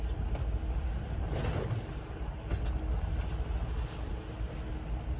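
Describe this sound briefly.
Fishing boat's engine running with a steady low rumble and hum, mixed with wind buffeting the microphone and waves against the hull.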